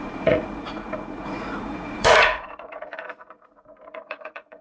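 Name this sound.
hammer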